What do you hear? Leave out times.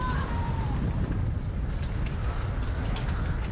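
Loud, steady wind buffeting the camera's microphone as a bicycle rolls fast downhill.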